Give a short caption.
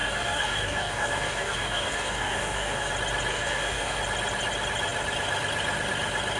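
Class 220 Voyager's underfloor Cummins QSK19 diesel engine idling steadily, a low drone with a steady high whine over it, heard close up at the underframe grille.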